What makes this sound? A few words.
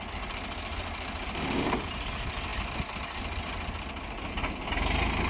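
tractor engine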